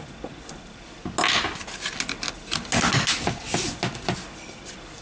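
Back cover of an LG K8 (2017) phone being pressed onto the body, its edge clips snapping into place: a quick run of sharp clicks and scrapes lasting about three seconds, starting a little over half a second in.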